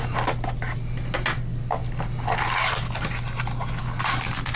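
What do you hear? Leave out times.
Trading card packs and cards being handled: foil wrappers crinkling and tearing and cards rustling and sliding in intermittent bursts.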